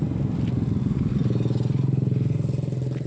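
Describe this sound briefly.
A truck's diesel engine running close by.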